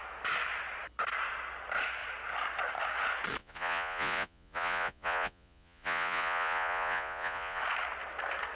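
Hiss and crackle of old VHS tape playback: steady noise broken by irregular pops, with the hiss cutting out briefly a few times near the middle, over a faint low hum.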